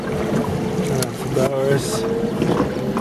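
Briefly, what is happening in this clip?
Electric speedboat under way: water rushing along the hull and wind, with a steady whine from the electric drive.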